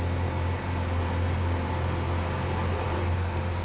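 Engine of a Lamborghini-styled boat-car running steadily at slow speed, a constant low drone with no change in pitch.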